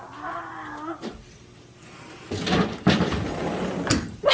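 Scuffling and clattering with a few sharp knocks, like things being bumped and knocked about, then near the end a loud, high, wavering cry.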